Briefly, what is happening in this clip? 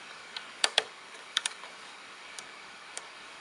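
Rotary encoder knob on a Mercedes-Benz Becker car radio clicking through its detents as it is turned.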